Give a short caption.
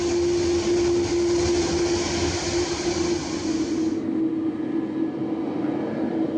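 Jet engines of a China Airlines Airbus A330-300 airliner running on the ground: a loud, steady hiss with a constant hum-like tone and a thin high whine.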